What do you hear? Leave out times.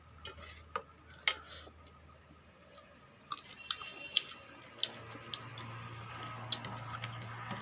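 Close-miked eating sounds: wet chewing of rice and greens, with fingers working the rice against a steel plate. Sharp clicks are scattered throughout.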